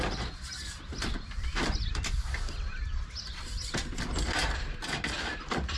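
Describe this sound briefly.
Metal eave flashing being handled and tapped into place by hand: about eight separate knocks and clanks, spaced irregularly, over a low steady rumble.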